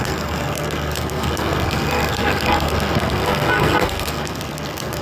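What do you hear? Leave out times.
Construction-site background noise: a steady hiss dense with small crackles and clicks.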